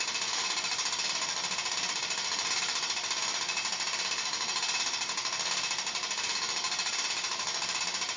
an old man rotating a big wheel that winds up a clock mechanism
Dubrovnik, Croatia